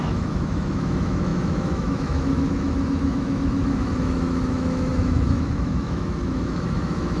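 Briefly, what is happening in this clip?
Caterpillar 330F L tracked excavator's six-cylinder diesel engine running steadily while the boom, stick and bucket are worked hydraulically.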